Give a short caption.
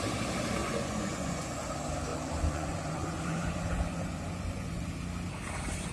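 Coach buses' diesel engines running as the buses pull away: a steady low engine hum.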